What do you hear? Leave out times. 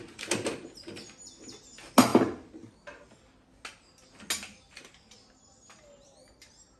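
Workshop handling noises: knocks, clicks and rustling as tools and parts are picked up and set against bare sheet metal.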